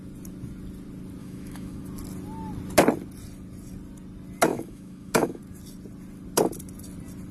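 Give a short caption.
Meat cleaver chopping beef leg pieces on a wooden chopping board: six separate sharp chops at uneven intervals.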